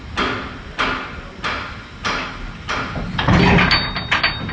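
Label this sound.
ratchet wrench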